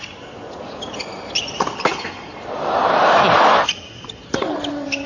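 Tennis ball struck by rackets and bouncing on a hard court in a rally: a string of sharp pocks. A swell of crowd noise comes about two and a half seconds in.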